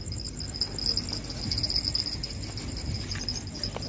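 Crickets chirping in a steady, rapid, high-pitched trill, with a faint click about four seconds in.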